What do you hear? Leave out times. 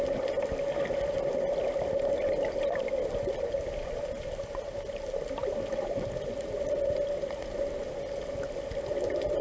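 Muffled underwater sound from a submerged camera.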